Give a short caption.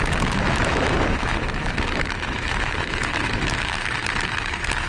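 Onboard sound of a 1/10 scale electric touring car lapping an asphalt track.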